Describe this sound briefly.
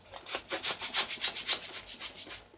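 Hands rubbing an inflated latex balloon.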